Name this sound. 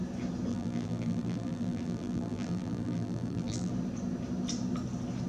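fork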